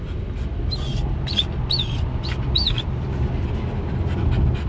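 Low road and tyre rumble inside an electric car's cabin as it speeds up, building slightly. About one to three seconds in, a Samoyed gives several short, high whines.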